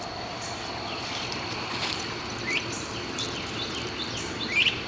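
Outdoor garden ambience: insects droning in a steady high tone, with a few short bird chirps scattered through it.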